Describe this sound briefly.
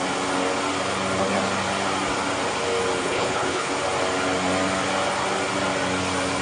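Shark Navigator upright vacuum cleaner running steadily over a shag rug, its motor hum holding several steady tones.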